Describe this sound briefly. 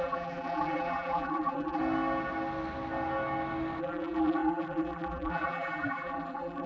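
Church bells ringing on and on, several bells struck again and again so that their tones overlap and hang in the air.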